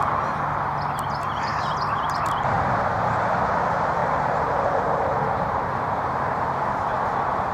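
Steady rushing outdoor background noise, with a few faint short high calls between one and three seconds in.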